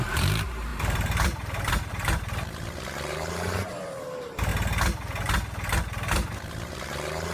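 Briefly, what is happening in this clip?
Tractor engine running and revving, its pitch rising and falling several times.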